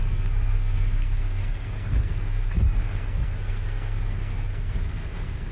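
Rain pattering on a car's roof and windshield, heard from inside the cabin, over the low steady rumble of the car's engine idling in stalled traffic.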